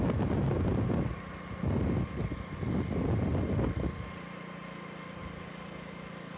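Hero Passion Pro motorcycle's single-cylinder four-stroke engine running at cruising speed, heard from the handlebar with wind buffeting the microphone in loud gusts. About three and a half seconds in, the buffeting drops away and the engine's steady hum comes through clearly.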